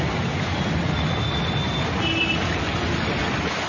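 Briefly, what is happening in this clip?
Steady traffic noise on a flooded road: vehicle engines running, with a constant rushing noise and a low rumble.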